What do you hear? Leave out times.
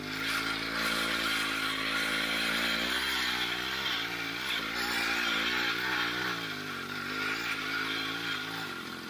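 Two-stroke chainsaw engine of a homemade all-wheel-drive motorcycle running under load while riding, its pitch rising and falling continuously as the throttle is worked.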